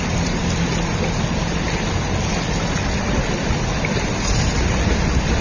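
Steady rushing of a fast-flowing, flood-swollen river, with a faint low hum beneath it.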